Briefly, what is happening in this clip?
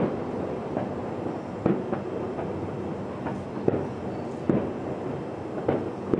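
Distant fireworks shells bursting.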